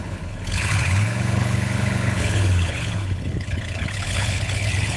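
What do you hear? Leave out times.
1976 Pontiac Grand Prix's V8 engine being revved again and again, each rev climbing and dropping back.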